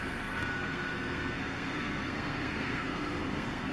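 Gas drilling rig machinery running with a steady, unbroken drone: a low hum under a thin, steady high whine. A single sharp click comes near the end.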